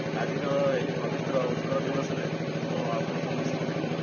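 A man talking, his voice over a steady engine-like hum.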